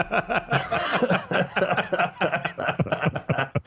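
Men laughing together after a joke, in quick repeated bursts of laughter.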